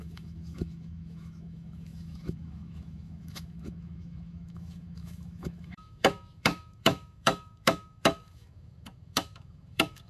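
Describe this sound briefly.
Hammer driving nails into wood.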